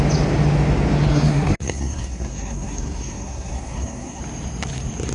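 A steady low hum with faint short high chirps, cut off suddenly about two seconds in. It gives way to a quieter outdoor scene with a steady high-pitched insect drone and a few light clicks.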